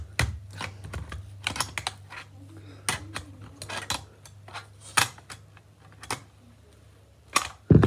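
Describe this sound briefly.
A screwdriver prying and poking at a small red toy car, giving irregular clicks, taps and scrapes of tool on toy.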